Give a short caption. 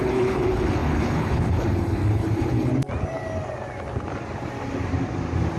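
Car engine running loud.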